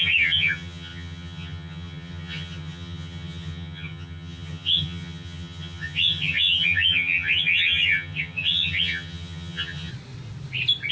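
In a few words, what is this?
bulbul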